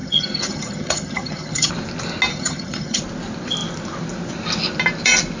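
Plastic fork scraping and clicking against a plate as food is scooped up and a mouthful taken, a scatter of small light clicks with one louder sharp click about five seconds in.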